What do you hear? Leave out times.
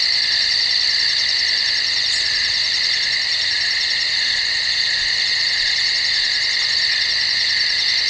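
Nighttime insect chorus, a steady buzzing with a fast pulsing high trill.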